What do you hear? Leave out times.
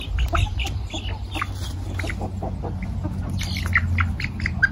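Young chickens giving scattered short high calls while they peck at food in the grass.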